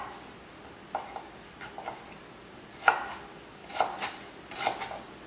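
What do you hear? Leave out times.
Kitchen knife slicing a Roma tomato on a plastic cutting board, each cut ending in a light tap of the blade on the board, in a series of cuts at an uneven pace.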